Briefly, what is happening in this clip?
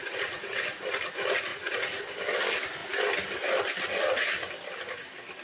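Braun electric hand mixer running with its whisk in a plastic bowl, the whisk clattering against the bowl as it beats whipped-topping powder with milk.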